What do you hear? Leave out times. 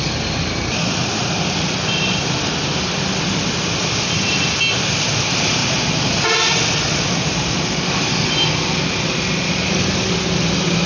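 Steady road traffic: passing motorbikes and other vehicles running along the road.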